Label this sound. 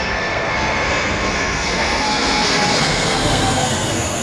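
jet airliner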